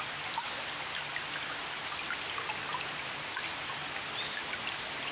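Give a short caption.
Shallow forest stream trickling gently over stones.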